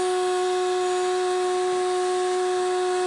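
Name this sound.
motor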